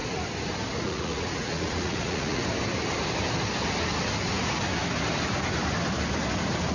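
Shallow water rushing and splashing over limestone travertine cascades, a steady noise that grows a little louder toward the end as the water gets closer.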